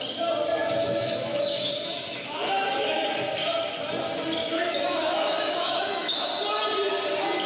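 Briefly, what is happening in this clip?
Basketball being dribbled on a hardwood court, with repeated short bounces over steady crowd chatter in a large gym.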